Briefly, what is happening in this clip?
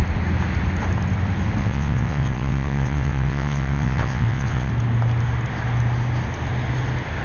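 A low vehicle engine hum over steady outdoor rumble.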